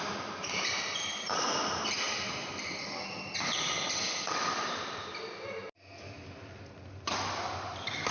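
Badminton rally: rackets striking the shuttlecock in sharp, echoing hits every second or two, with players' footwork on the court. The sound drops out abruptly about five and a half seconds in, then the hits resume.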